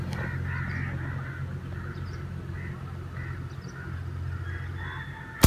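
Birds calling faintly over a steady low background. Near the end comes a single sharp crack: the RAW HM1000X pre-charged pneumatic air rifle firing at a bird in the trees, followed by a smaller knock.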